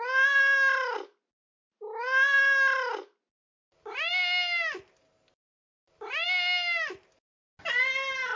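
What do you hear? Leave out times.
Recorded domestic cat meows played back from a cat-sound app.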